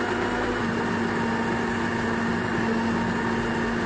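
Electric blender running steadily, its blade grinding sliced shallots, garlic, chillies and tomato with oil into a smooth spice paste.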